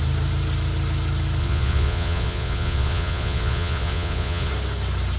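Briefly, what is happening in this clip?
1931 Standard Big Nine's four-cylinder side-valve engine idling steadily.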